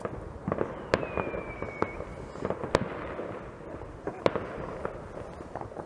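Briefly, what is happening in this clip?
Many fireworks going off across a town at once: a continuous rumble of distant bangs with sharper, nearer reports scattered throughout.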